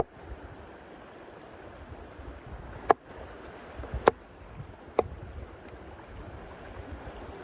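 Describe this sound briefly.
A cleaver-style kitchen knife chopping bell peppers and carrots on a wooden cutting board.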